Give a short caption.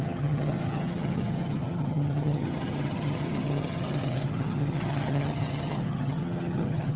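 Several demolition-derby pickup trucks' engines running and revving together, loud, with their pitch rising and falling as they accelerate.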